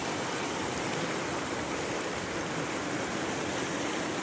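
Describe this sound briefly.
Muddy, sediment-laden flash-flood torrent rushing down a river channel, a steady roar of churning water without a break.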